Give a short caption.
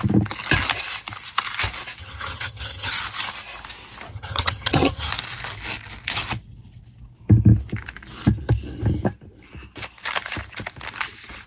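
Homemade paper blind bag, made of lined notebook paper, being torn open and crinkled by hand in short, irregular rips and rustles, with a few soft knocks against the table.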